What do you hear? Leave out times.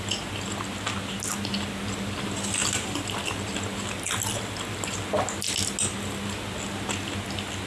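Metal spoon clinking and scraping against a ceramic dish at intervals, with chewing of a soft, sauced starch snack in between. A steady low hum runs underneath.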